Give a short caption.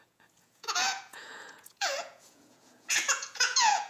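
Seven-month-old baby laughing in repeated short bursts, each set off by an adult's sudden hiccups.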